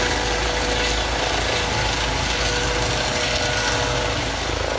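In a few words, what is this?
helicopter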